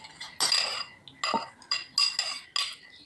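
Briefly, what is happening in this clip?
A metal spoon and fork clinking and scraping against a ceramic bowl of noodles, with a quick run of sharp clinks.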